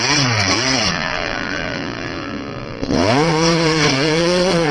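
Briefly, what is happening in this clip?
Dirt bike engine revving: it rises and falls in pitch, dies down.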